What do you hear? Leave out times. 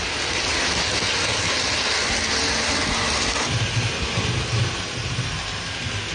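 Electric model passenger train running on its track: a steady whirring hiss of the motor and wheels on the rails.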